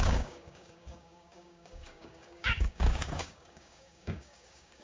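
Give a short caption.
Caged budgies and zebra finches.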